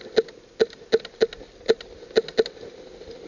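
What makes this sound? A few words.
airsoft rifle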